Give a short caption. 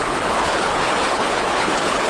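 Shallow, rocky river running fast over rapids: a steady rush of water.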